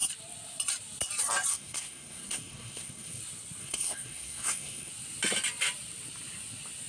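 Chopped garlic sizzling in hot oil in a metal wok, with a steady hiss. A metal spatula stirring it now and then clicks and scrapes sharply against the pan.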